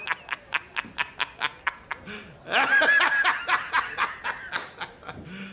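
A man laughing hard, a film clip used as a reaction meme: a rapid run of short 'ha' bursts, about six a second, then a longer drawn-out laugh about two and a half seconds in, and more bursts that fade toward the end.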